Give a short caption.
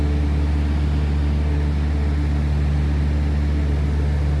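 Light aircraft's piston engine and propeller running steadily, heard from inside the cabin.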